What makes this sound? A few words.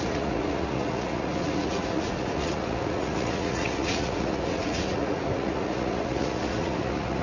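appliance hum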